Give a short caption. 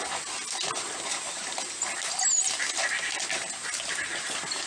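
African wild dogs feeding on a fresh impala carcass: faint tearing and chewing with many short wet clicks and crunches, and a few brief high squeaks.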